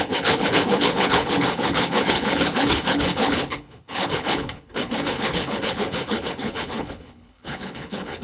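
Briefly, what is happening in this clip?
Hand saw cutting through rigid PVC pipe.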